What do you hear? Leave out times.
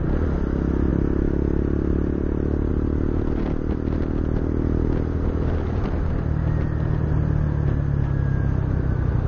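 Motor vehicle engine running over a steady hiss of road and wind noise.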